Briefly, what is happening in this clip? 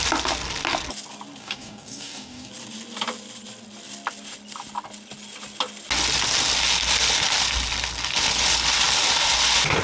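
Disposable plastic gloves crinkling and dry gim seaweed sheets crackling as gimbap is assembled by hand on a wooden board.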